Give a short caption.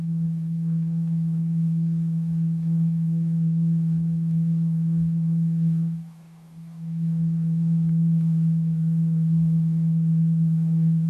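Steady low sine-like tone with faint higher overtones, the continuous wave vibrating a large rubber diaphragm strewn with lycopodium powder for a cymatics experiment.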